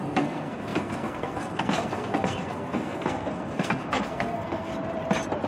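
Narrow-gauge railroad coach and caboose rolling slowly past, wheels clicking and clanking irregularly over the rail joints, with a brief wheel squeal just after four and a half seconds in.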